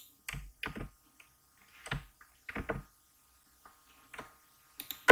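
Computer keyboard keystrokes and clicks: single taps a fraction of a second to a second apart, then a denser run of keystrokes right at the end.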